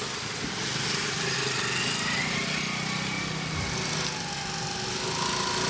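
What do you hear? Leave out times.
Small motor scooters running at low speed as they edge past one after another, the engine sound swelling as they come close.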